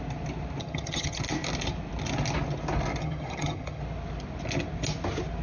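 Hard plastic parts of a combining robot toy clicking and knocking as its arms are plugged onto the sides and the figure is handled: a scatter of sharp, irregular clicks, two of the loudest about one and four and a half seconds in.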